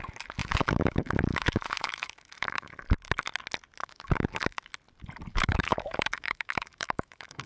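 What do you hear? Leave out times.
A camera's waterproof housing being jostled in an ice-fishing hole, with rapid, irregular cracking and knocking against the ice edge and churned water.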